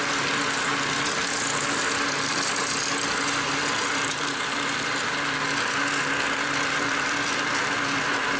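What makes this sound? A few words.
electric motor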